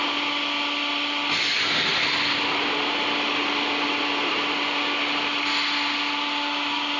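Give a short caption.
Montorfano GE14 CNC wire bending machine running.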